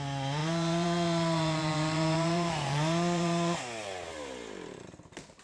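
Gas chainsaw revving up to full throttle and holding high, dipping briefly, then the throttle released so the engine's pitch falls away.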